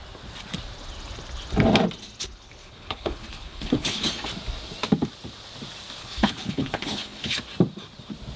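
Puppies scrambling over a hollow plastic toddler slide and a concrete floor: scattered claw clicks, scrapes and knocks, with one louder thump about two seconds in.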